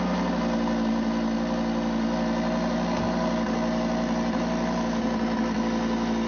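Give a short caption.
Cupra Formentor VZ5's 2.5-litre turbocharged five-cylinder, breathing through an Akrapovic Evolution exhaust, is started.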